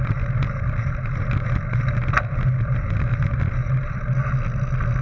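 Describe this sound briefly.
Mountain bike rolling along a gravel dirt track: a steady low rumble of tyres and wind buffeting the microphone, with a few sharp ticks along the way.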